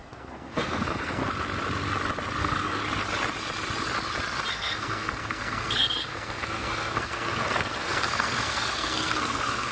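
TVS Raider 125's single-cylinder engine running under way, its exhaust note steady with a slight rise near the end, over wind rushing on the handlebar-mounted phone.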